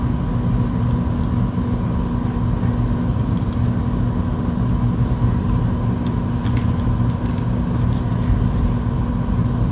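Steady low electrical hum with a faint higher whine, and a few faint small clicks in the second half as a small screwdriver turns a screw into a plastic key fob case.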